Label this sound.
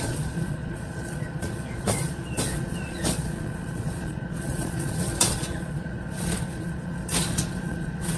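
twigs snapping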